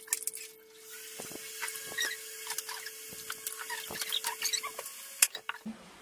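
Sped-up time-lapse audio of drinks being prepared: rapid, high-pitched squeaky chatter and quick clicks and clinks of bottles and containers, over a steady hum that stops about five seconds in, with a sharp click near the end.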